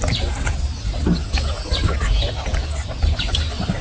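A macaque biting and chewing watermelon, making irregular short wet clicks and smacks, with birds chirping in the background.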